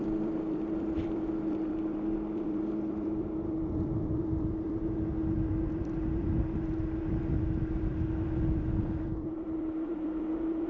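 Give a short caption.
Ninebot Max G30P electric kick scooter's hub motor whining at a steady pitch while riding, over road and wind noise.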